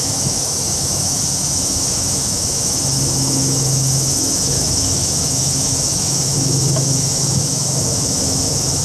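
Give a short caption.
Cicadas shrilling steadily in summer heat.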